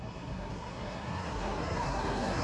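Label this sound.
vehicle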